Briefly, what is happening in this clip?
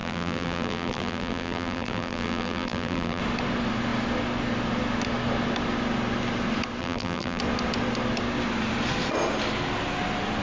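A steady low hum under an even hiss.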